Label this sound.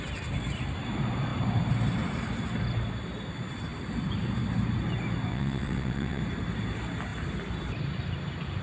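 traffic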